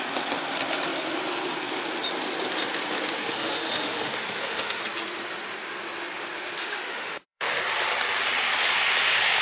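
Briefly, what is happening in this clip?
Model trains running on the layout track: a steady noisy whir of wheels and motors with faint clicks.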